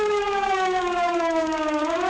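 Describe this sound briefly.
Air-raid siren wailing an alarm.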